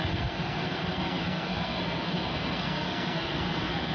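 Engine of a boom lift running steadily at a constant speed.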